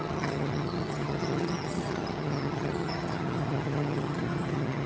Contención Island Day 70 inner west - Walking to the sounds of Contención Island Day 70 Monday March 15th
The Drive Westfield Drive Parker Avenue Beechfield Road
Old bricks
dropping mortar
and crowned in ivy
The whine and growl of builders
ricochets around
hard to localise
In bright sun
passing walkers are well wrapped up
a chill wind blows
North East England, England, United Kingdom